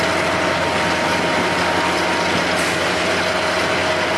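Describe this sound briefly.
The boom lift's Nissan A15 four-cylinder gas engine running.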